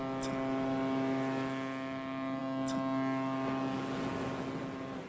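A ship's horn sounding one long steady blast, fading out near the end.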